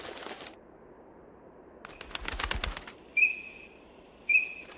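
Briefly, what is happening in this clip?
Eurasian teal splashing as they bathe in shallow water, with short high whistled calls.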